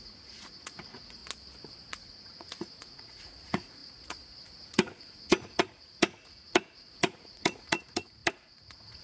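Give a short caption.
Cleaver chopping lemongrass on a wooden board.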